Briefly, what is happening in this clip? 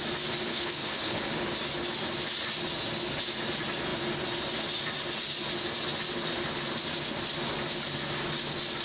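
Loud, steady kitchen background noise: an even hiss with a low hum under it, as from an exhaust fan or burners running. A few soft knife strokes on a wooden cutting board can be heard faintly.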